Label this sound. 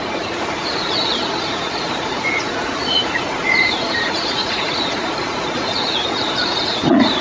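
deer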